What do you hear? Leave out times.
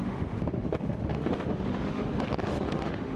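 Wheeled armoured vehicle driving along an unpaved road, heard from on top of the hull: a steady engine and tyre rumble.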